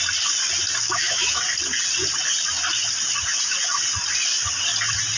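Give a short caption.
Water trickling and dripping from a mossy rock overhang into a shallow pool: a steady gurgle with a dense, irregular patter of small drips and splashes.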